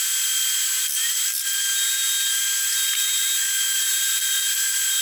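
TIG welding arc on stainless steel: a steady hiss with a thin high whine, and two short clicks just after a second in.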